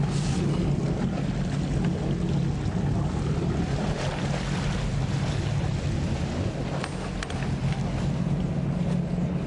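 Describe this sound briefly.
Fishing boat's engine running with a steady low drone, under wind and water noise.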